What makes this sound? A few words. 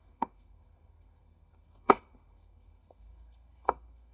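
knife chopping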